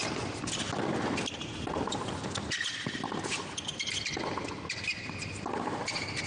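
Tennis rally on a hard court: a string of sharp racket strikes and ball bounces, with short shoe squeaks between them.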